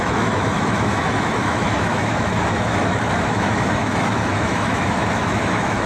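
Steady background noise with a low hum and no distinct events.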